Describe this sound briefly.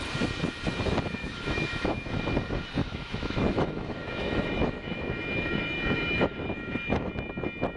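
Strong wind buffeting the microphone over the fading rumble of a Union Pacific intermodal stack train's wheels on the rails as its last cars pass and it moves away.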